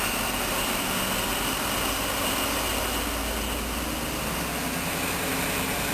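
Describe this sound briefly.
XPT diesel-electric power cars running as the train moves along the platform.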